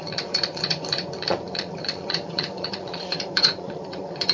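Jet JMD-2S mill table being traversed by hand with its handwheel: a run of small irregular clicks and light rattling from the handwheel and feed screw over a steady low hum, with a brief louder sound near the end.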